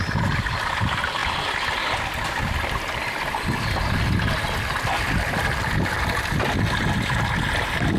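Water trickling and gurgling in a steady stream. Near the end a louder low rumble of wind buffets the microphone.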